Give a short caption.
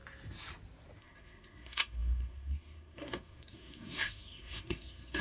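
Masking tape and paper being handled: a strip of masking tape taken off and pressed down onto card, with scattered light rustles and clicks.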